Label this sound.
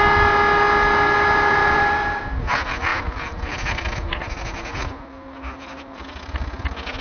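router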